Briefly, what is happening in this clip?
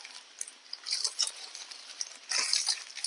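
Baby macaques crunching crispy rice crackers, with irregular faint crackles and the crinkle of the plastic snack packets in their hands.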